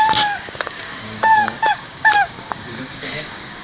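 West Highland white terrier giving three short, high whines or yelps in play, each sliding slightly down in pitch, with a few sharp clicks.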